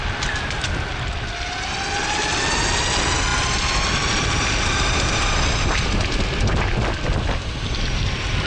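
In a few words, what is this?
electric skateboard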